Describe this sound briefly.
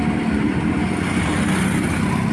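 JCB 3DX backhoe loader's diesel engine running steadily.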